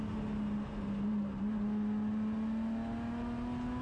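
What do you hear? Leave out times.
Supercharged BMW M54B30 straight-six heard from inside the race car's cabin on a hard lap. The engine note climbs under full throttle and falls back sharply several times at upshifts.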